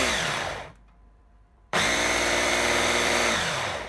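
Electric mini chopper motor grinding milk-soaked walnuts in short pulses. It runs for a moment and spins down just under a second in, then a second pulse of about a second and a half starts around two seconds in and also ends with its pitch falling as the blade slows. The short pulses keep the walnuts coarse rather than ground to powder.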